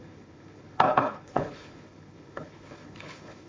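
Gloved hands kneading bulgur köfte dough in a glass mixing bowl, with two sharp knocks against the glass about a second in, then softer handling sounds.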